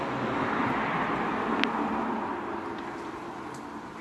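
A vehicle passing: a rushing noise that swells over the first couple of seconds and then fades away, with one short tick near the middle.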